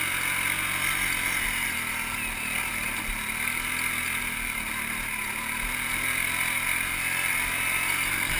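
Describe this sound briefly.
ATV engine running steadily under load on a rocky uphill trail, its pitch rising and falling a little with the throttle. A few sharp knocks stand out now and then.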